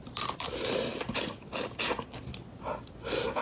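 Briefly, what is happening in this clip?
Close-miked eating of spicy crayfish: shells crunching and tearing as they are pulled apart by hand, with chewing, in a handful of short bursts.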